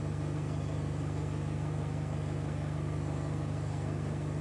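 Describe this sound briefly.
Bus diesel engine running steadily, heard from inside the passenger saloon.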